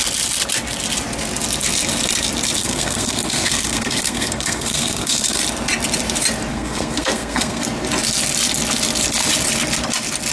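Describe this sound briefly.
Plastic wrapping crinkling and rustling in the hands while a new print head and its ribbon cables are handled, with many small ticks and clicks, over a steady low hum.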